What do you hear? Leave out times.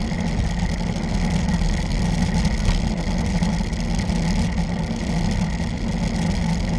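Steady wind rumble and tyre-on-asphalt road noise picked up by a handlebar-mounted camera on a moving road bike.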